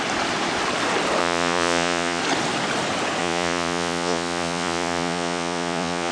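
Shallow sea water washing and splashing around rocks, a steady rush of surf that swells briefly about one and a half seconds in.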